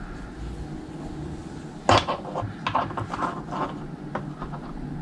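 Small parts and tools being handled: one sharp click or knock about two seconds in, then a quick run of lighter clicks and taps, over quiet room tone.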